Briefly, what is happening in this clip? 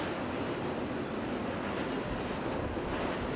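Double-stack intermodal freight train's well cars rolling past on the rails, steel wheels clicking over the rail joints.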